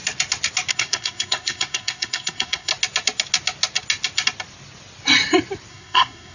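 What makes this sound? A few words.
parrot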